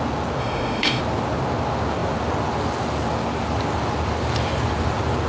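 A single sharp click about half a second in, the power switch on the Electro-Voice Evolve 50M column PA being switched on, over a faint steady background hiss.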